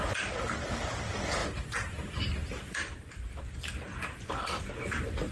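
Close-up eating sounds: chewing and slurping of stir-fried fish cake and broth, with scattered sharp clicks of spoons and chopsticks against bowls.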